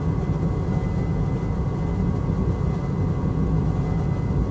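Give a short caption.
Steady low fan hum with a faint high whine and a few faint ticks.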